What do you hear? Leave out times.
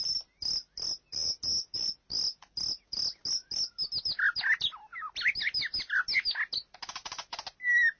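White-rumped shama (murai batu) singing: a varied run of clear whistles, fast trills and harsh rattling notes.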